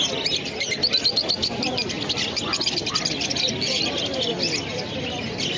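A cage crowd of lovebirds chattering: a continuous stream of rapid, high, squeaky chirps, with people's voices in the background.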